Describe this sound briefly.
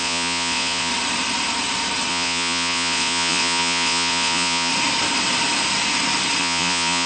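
Large band saw running with a steady whine while planks are fed through the blade and ripped lengthwise.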